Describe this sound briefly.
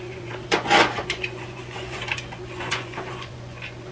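Thin aluminium foil pie tin crinkling and clanking against a foil baking pan as a frozen pie crust is worked loose from it.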